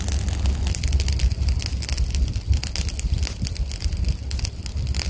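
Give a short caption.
Dense crackling and hiss from a charcoal fire grilling a salt-crusted fish, over a steady low rumble.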